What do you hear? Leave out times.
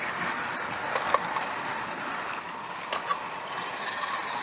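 Antique Lionel electric toy trains running on tinplate track: a steady motor hum.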